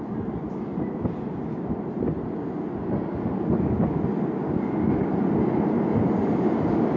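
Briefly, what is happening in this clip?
New York City subway train approaching through the tunnel into the station, its wheel and track rumble growing steadily louder.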